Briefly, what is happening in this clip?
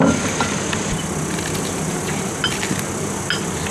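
Papery onion skins crackling and a small paring knife clicking as onions are peeled by hand: a few scattered, sharp crackles over a faint, steady high hiss.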